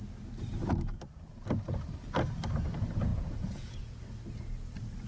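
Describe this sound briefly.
Sounds aboard a fishing kayak on open water: a steady low hum.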